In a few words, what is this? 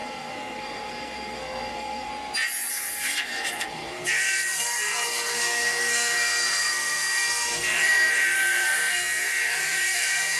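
table saw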